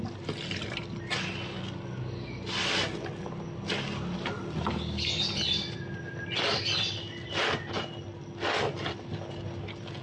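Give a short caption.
Soap-soaked sponge squeezed and squished in a sink of suds, giving repeated wet squelches, with birds chirping now and then.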